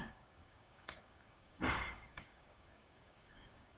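Two sharp computer mouse clicks, about a second and two and a half seconds in, with a short soft rush of noise just before the second.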